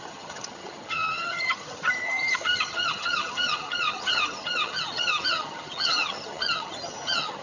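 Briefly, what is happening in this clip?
Gull calling: two drawn-out notes.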